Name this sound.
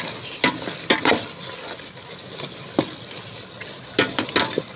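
ladle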